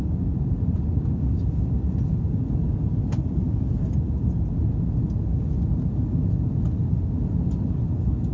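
Cabin noise of a Hawaiian Airlines Airbus A330 climbing after takeoff: the steady low rumble of its Rolls-Royce Trent 700 engines and the rushing airflow, heard inside the cabin at a window seat, with a few faint clicks.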